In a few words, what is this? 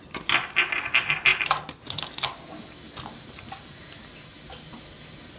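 slime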